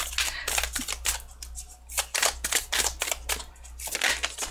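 A deck of tarot cards being shuffled by hand: an uneven run of quick card slaps and clicks, with one louder slap near the end.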